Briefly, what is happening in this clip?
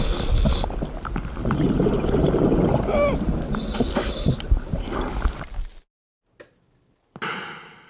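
Underwater camcorder audio of a scuba diver breathing through a regulator: hissing breaths and bubbling, gurgling exhalations.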